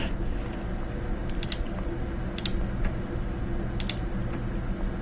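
A handful of faint computer mouse clicks, spaced irregularly over low room tone.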